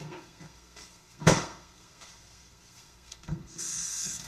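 Kitchen cupboard and a pan being handled: a few light knocks, one sharp knock about one and a half seconds in, another knock about three and a half seconds in, then a brief hiss near the end.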